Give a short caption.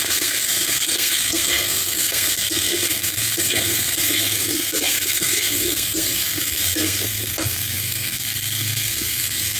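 Potato and drumstick (moringa pod) pieces sizzling in oil in a metal wok while a metal spatula scrapes and clicks against the pan as they are stirred.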